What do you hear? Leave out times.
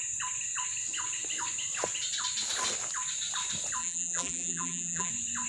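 Birds calling over a steady high-pitched insect drone.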